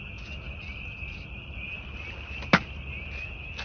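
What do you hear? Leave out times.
Crickets chirring steadily in one high, even band, with scattered light clicks and knocks from tools and engine parts being handled.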